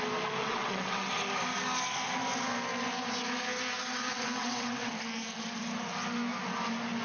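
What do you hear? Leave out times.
A pack of four-cylinder Super 4 late model stock cars racing around a short oval. Their engines run hard, with several engine notes rising and falling in pitch as the cars lap.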